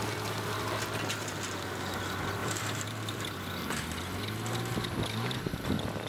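Snowmobile engine running steadily as it pulls away towing a sled, with scattered clicks and crunches over the engine hum. It fades out near the end.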